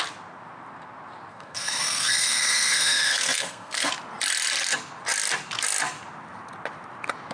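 Makita cordless driver driving a self-drilling screw through a galvanised steel post into its bolt-down bracket: one long run about one and a half seconds in, its whine rising in pitch then winding down, followed by three short bursts as the screw is seated.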